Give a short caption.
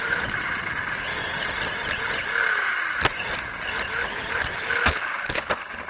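Electric motor of a Vaterra Twin Hammers RC rock racer whining as it drives over dirt and gravel.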